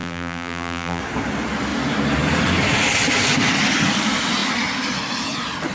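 A car driving past on a wet road, its tyre hiss swelling to a peak about halfway through and then fading away, with a short knock near the loudest point.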